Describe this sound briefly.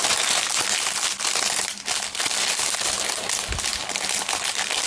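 Diamond painting kit packaging crinkling and rustling as it is handled.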